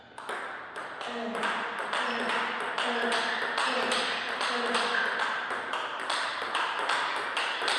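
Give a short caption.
Table tennis ball being hit back and forth in rallies.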